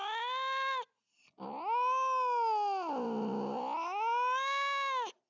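Angry cat yowling in long drawn-out wails. One yowl ends about a second in, and after a brief pause another lasts several seconds, dropping in pitch in the middle and climbing again before it cuts off.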